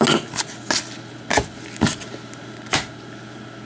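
Trading cards handled by gloved hands: about six short slaps and clicks over three seconds as cards are slid apart and set down on a pile.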